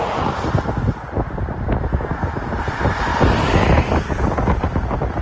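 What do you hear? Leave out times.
Wind buffeting the microphone, with cars passing on the highway close by.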